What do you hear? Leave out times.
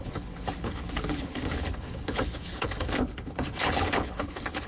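Hard plastic lower steering-column cover of a 1996 Chevrolet Suburban being worked loose by hand: irregular clicks, knocks and plastic rubbing on plastic as its hooks and lip come free, with a few louder snaps along the way.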